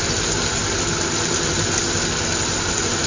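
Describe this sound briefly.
Onion-tomato masala frying in oil in a kadhai: a steady, even sizzle.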